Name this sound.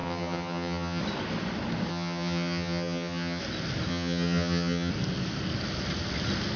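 car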